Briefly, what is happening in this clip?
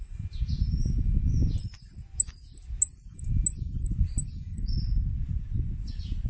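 Young marmoset giving a run of five short, high-pitched whistling calls, each rising and falling, with fainter high chirps before and after, over a low rumble.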